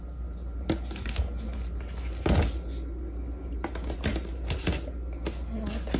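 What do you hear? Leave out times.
Small leather card holders being handled and set down on a tabletop: scattered light taps and rustles.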